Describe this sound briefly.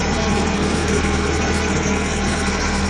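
Diesel engine of a Kubota DC95 combine harvester idling steadily.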